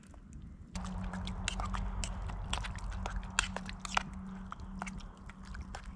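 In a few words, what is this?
campfire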